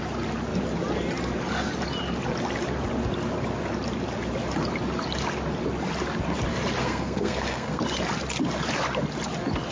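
Sounds aboard a fishing kayak on the water: small water splashes and light knocks against the hull, scattered and more frequent in the second half, over a steady low hum.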